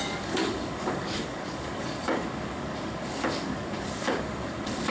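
Light knocks and clinks of a kitchen utensil and containers being handled at a food-prep table, about six separate knocks spread a second or so apart, the first with a short ring.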